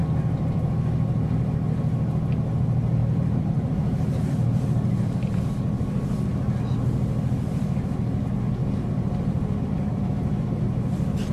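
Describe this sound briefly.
JR Hokkaido KiHa 40 series diesel railcar under way, heard from on board: a steady low drone of its diesel engine and running gear.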